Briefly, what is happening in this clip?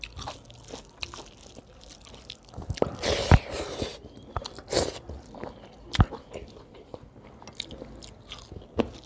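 Close-miked chewing of a rice and fish curry meal eaten by hand, with many small irregular mouth and finger clicks.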